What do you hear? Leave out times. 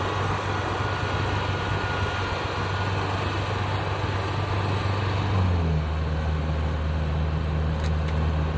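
Kubota DC-60 combine harvester's diesel engine running steadily as the machine works.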